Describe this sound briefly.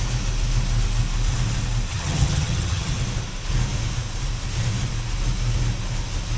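1968 Chevrolet El Camino engine, fitted with headers and Flowmaster mufflers, running steadily at idle with a low, even rumble.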